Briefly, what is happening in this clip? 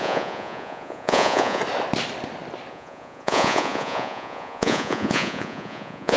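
A multi-shot consumer aerial firework cake firing.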